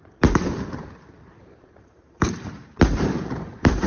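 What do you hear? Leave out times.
Funke Gigante Strobe-Dahlias 19-shot, 38 mm calibre F3 firework battery firing its shots.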